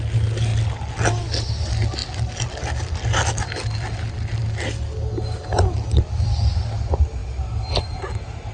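A steady low rumble on the microphone, with scattered light scrapes and clicks, and one sharp click about seven and a half seconds in.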